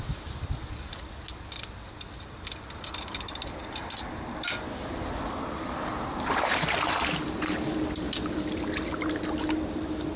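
A mesh fishing keepnet being pulled out of the river: a few light clicks and rustles as it is handled, then, about six seconds in, water splashing and streaming off the wet mesh as it is lifted clear.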